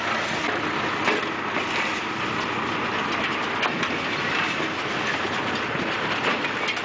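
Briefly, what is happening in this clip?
Tractor-drawn sod harvester at work: the tractor's engine together with a dense mechanical clatter from the harvester's cutting and conveyor gear, with scattered knocks.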